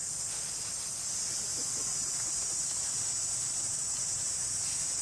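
Steady high-pitched chorus of insects: a dense, even buzz that never lets up.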